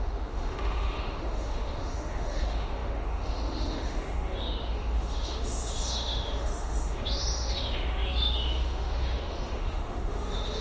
Keyenbempt - squirrel
mixpre3 + Lom Uzi's